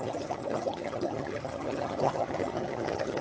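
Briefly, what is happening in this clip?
Water boiling: a dense, steady bubbling made of many small pops.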